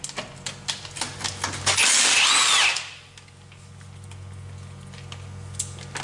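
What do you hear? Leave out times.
Cordless impact wrench run on bolts in several bursts, each spinning up and down.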